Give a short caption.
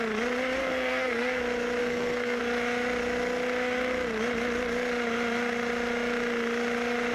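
A Tamiya RC buggy's electric motor and gears whine at a steady pitch while it drives along.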